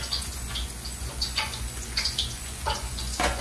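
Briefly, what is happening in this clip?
Hot frying oil crackling and sizzling as oil drips from a freshly fried whole snapper held in a wire spider skimmer back into the pan, over a steady low hum.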